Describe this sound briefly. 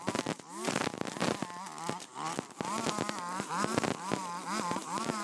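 Husqvarna 542RBS backpack brush cutter's two-stroke engine running under load while cutting long grass, its pitch rising and falling as the throttle and load change, with many short sharp strikes from the cutting head.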